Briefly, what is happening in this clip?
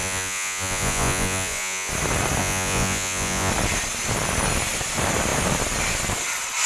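Handheld angle grinder with a thin cutting wheel spinning with a steady high whine.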